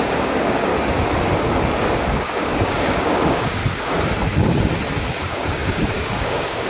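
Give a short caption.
Heavy rain pouring steadily in strong wind.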